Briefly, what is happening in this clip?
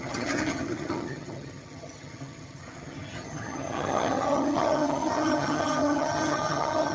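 Top Spin amusement ride running: its drive machinery whines in long tones that rise and fall in pitch as the gondola and arms speed up and slow down.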